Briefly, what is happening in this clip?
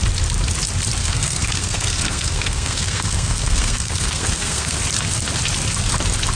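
Heavy rain falling on a burning car, with many small ticks over the steady low rumble of the fire.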